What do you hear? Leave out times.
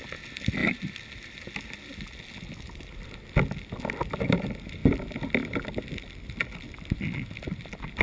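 Underwater sound picked up through a camera housing: a muffled water hiss broken by irregular knocks and clunks as the speared fish and spear line are handled.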